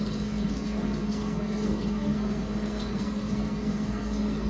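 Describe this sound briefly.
Steady low electrical hum over an even hiss.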